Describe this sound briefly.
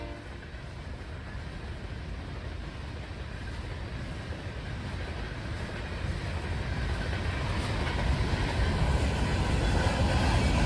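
Union Pacific diesel locomotive's multi-chime air horn sounding the grade-crossing signal: long, long, short, long.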